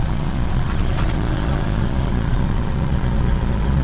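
Compact excavator's diesel engine idling steadily, heard close beside its open side compartment, with a couple of faint clicks about a second in.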